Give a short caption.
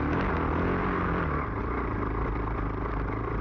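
KTM EXC enduro dirt bike's engine running on a trail ride, heard from a phone mounted on the bike.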